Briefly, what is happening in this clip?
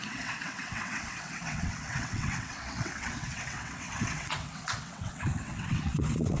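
Steady splash and hiss of a park fountain's water jet, under an uneven low rumble and a few clicks.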